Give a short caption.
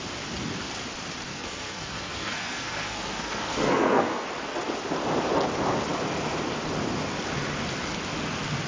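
Steady rain during a thunderstorm.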